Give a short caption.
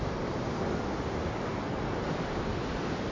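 Ocean surf: shorebreak waves breaking in a steady, continuous rush.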